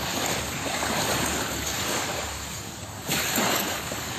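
Small waves washing onto a sandy shore, a steady hiss of surf, with a brief louder burst of noise about three seconds in.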